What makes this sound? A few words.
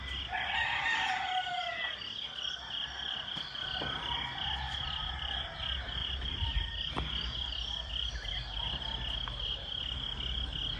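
rooster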